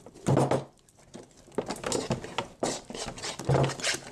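Hands squeezing and kneading slime, making quick wet clicks and squelches, with two louder squelches about half a second in and near the end.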